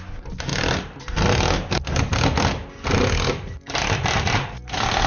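Cordless power driver running in about half a dozen short bursts, each under a second long, driving screws into the shed's plastic roof panels.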